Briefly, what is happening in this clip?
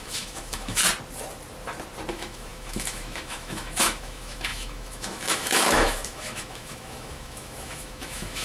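Cardboard shipping box being opened by hand: scattered scrapes and clicks of fingers working the cardboard.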